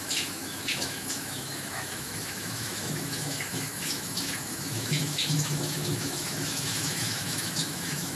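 Kitchen tap running steadily into a stainless steel sink, the stream splashing over hands being rinsed under it, with a few sharp clicks along the way.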